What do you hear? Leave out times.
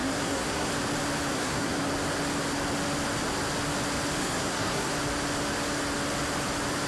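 Radio-controlled P-51 model plane's motor and propeller running at a steady high throttle, heard up close from the nose-mounted camera, with one steady tone over a constant rush of wind and propeller noise.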